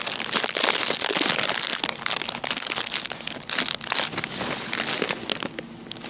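Crinkling and crackling handling noise, with many small clicks in quick succession. It is loudest about a second in and dies down near the end.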